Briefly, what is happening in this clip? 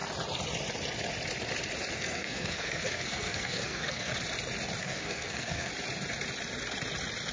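Water fountain splashing and trickling steadily.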